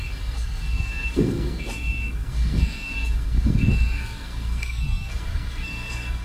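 A truck's warning beeper sounding a short two-tone beep about once a second, over the steady low hum of a diesel engine running.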